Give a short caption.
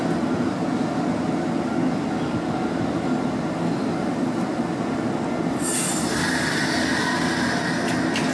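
Nankai 7000 series electric train rolling slowly into the platform, with a steady low running rumble.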